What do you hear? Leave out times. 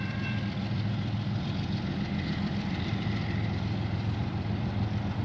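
Canadian National diesel freight locomotive working as it leads a train of tank cars: a loud, steady low engine drone with rail-car noise.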